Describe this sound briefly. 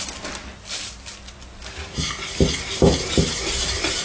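Wire whisk beating a thin rice-flour and coconut-milk batter in a stainless-steel bowl: wet sloshing with the wires clinking and scraping against the metal.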